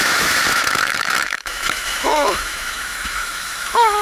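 Heavy spray from a lake fountain hissing as it rains down on the water and the camera, cutting off sharply about one and a half seconds in. After it come a click and two short high calls.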